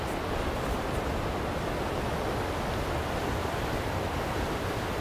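Steady rush of whitewater from the Santa Cruz River running over rocks.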